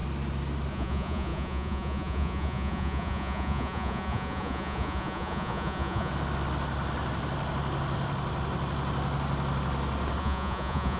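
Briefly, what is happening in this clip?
Vehicle engine idling with a steady low drone.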